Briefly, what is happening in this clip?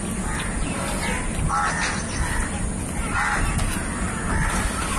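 Crows cawing.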